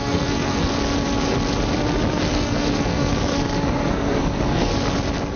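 Multirotor drone's motors and propellers buzzing steadily, a constant hum over a rushing noise.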